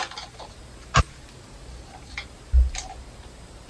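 Plastic bottle of bubble solution being handled over a sink: a short rustle at the start, a sharp click about a second in, a dull low knock near three seconds, and a couple of small ticks after.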